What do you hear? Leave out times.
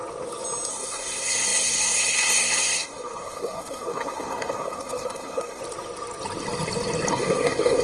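Scuba diver breathing underwater through a regulator.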